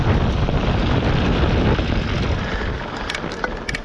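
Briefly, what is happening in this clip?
Wind buffeting a handlebar-mounted camera's microphone and tyres rolling as a mountain bike rides a frozen sandy trail.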